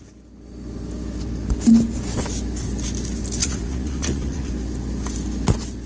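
Several light clicks and knocks from a white plastic push-pull water shut-off valve being pushed in to turn on the water to a refrigerator's ice maker line. The strongest knocks come about two seconds in and near the end, over a steady low hum.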